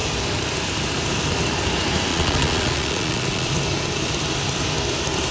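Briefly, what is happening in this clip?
Abstract experimental noise collage played from a cassette: a dense, grainy rumble and hiss with a throbbing low texture.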